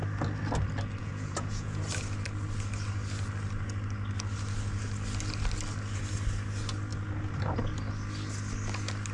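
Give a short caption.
Steady low hum of a small motor running without change, with a few light clicks and knocks over it.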